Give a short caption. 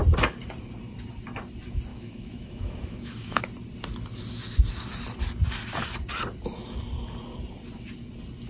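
Paper sheets being handled and flipped over.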